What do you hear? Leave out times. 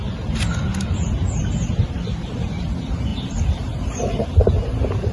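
Wind buffeting the microphone as a steady, gusty low rumble, with a few faint bird chirps and some light clicks.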